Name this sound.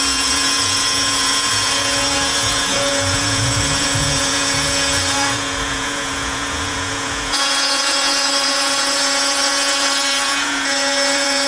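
router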